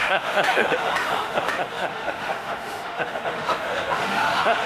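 Studio audience laughing, a continuous wash of many people's laughter.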